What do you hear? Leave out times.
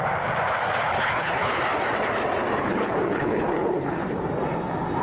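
Jet noise from a Thunderbirds F-16 Fighting Falcon flying a smoke-trailing manoeuvre: a loud, steady rushing roar that holds throughout.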